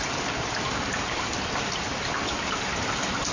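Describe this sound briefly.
Heavy typhoon rain falling steadily, with now and then a sharper tick of a drop striking close by.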